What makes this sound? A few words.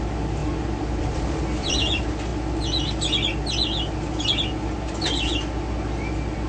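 budgie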